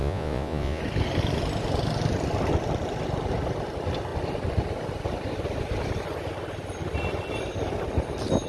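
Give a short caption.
Street traffic heard from a moving vehicle: motorcycle and car engines under a steady low rumble of wind and road noise on the microphone.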